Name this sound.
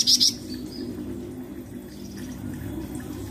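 flycatcher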